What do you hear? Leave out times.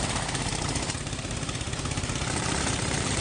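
Pneumatic breaker hammering rapidly into asphalt pavement, over the steady running of the road maintenance truck's engine.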